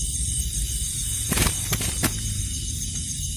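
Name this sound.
insects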